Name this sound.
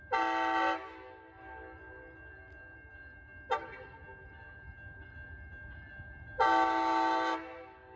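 train horn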